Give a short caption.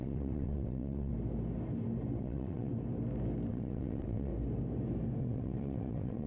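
The twin turboprop engines and propellers of an ATR-72 heard from inside the passenger cabin, running steadily with a hum of several held tones over a low rumble.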